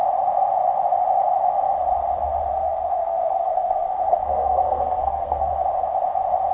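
Steady, muffled hiss heard underwater through a camera's waterproof housing in a creek, with low rumbling knocks through the middle.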